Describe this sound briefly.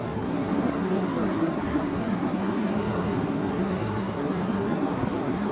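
Steady in-flight cabin noise aboard an Airbus A320-232: an even, low rush of airflow and engine noise.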